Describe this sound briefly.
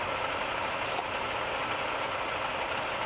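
Semi-truck engine idling steadily.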